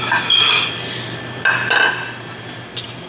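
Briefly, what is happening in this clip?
Kitchenware being handled on a counter: a kitchen knife and dishes clicking and clattering.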